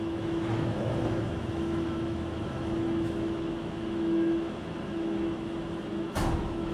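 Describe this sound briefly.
Disney Skyliner gondola cabin in motion: a steady mechanical hum over a low rumble.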